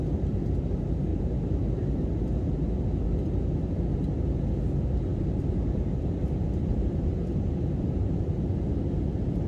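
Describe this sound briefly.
Steady engine and airflow noise inside a jet airliner's cabin during the climb after takeoff, a deep even rush with no changes.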